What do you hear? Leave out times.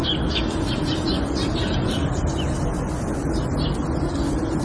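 Small birds chirping in quick, repeated short notes over a steady low background hum.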